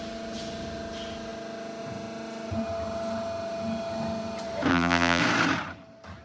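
QT4-18 hydraulic concrete hollow block machine running: a steady mechanical hum from its motors, with a louder, harsher burst lasting about a second, about four and a half seconds in, then quieter running with a few light knocks.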